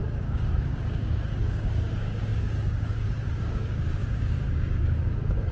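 Steady low rumbling background noise, with a brief knock near the end.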